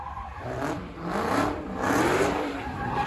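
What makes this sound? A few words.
car engine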